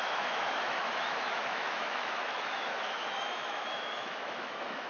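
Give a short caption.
A large stadium crowd making a steady, loud din.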